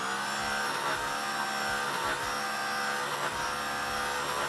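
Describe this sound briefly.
Makita right-angle rotary polisher running steadily as its buffing pad is worked over an aluminium wheel.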